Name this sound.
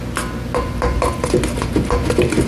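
fork and bowl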